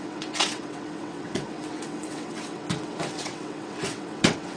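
Plastic cling wrap crinkling and crackling as it is pulled and folded by hand around a block of cheese, in irregular sharp crackles, the loudest about four and a half seconds in.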